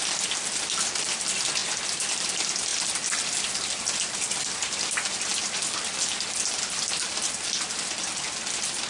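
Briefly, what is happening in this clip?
Rain falling on garden foliage.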